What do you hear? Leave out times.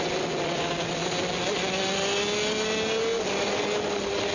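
TM K9C 125cc two-stroke shifter kart engine at racing speed.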